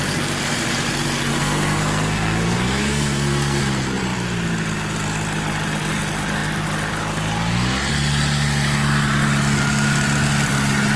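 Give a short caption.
Quad bike engine running while being ridden.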